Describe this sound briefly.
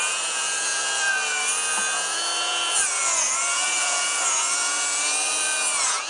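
DeWalt DCS570 20V 7-1/4-inch cordless circular saw, fitted with a thick-kerf blade, ripping along a pine board. Its motor whine dips in pitch a couple of times under load.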